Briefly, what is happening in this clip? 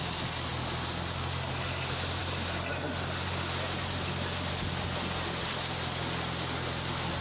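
Sailing trimaran surfing at about eleven knots: a steady rush of water along the hulls, with a steady low hum underneath.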